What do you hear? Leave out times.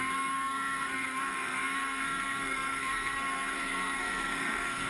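Ski-Doo snowmobile's two-stroke engine, heard from on the sled, revving up and down over and over as it rides through drifts.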